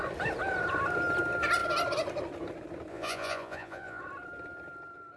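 A rooster crowing twice, each crow ending in a long held note, with two brief hissy noises between the crows.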